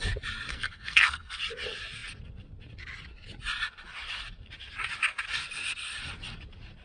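Wind-driven chop splashing and slapping against a kayak's hull in irregular bursts, with short sharp knocks among them.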